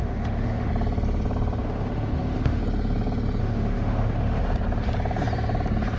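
Boat engine running steadily at trolling speed, an even hum with a few light knocks over it.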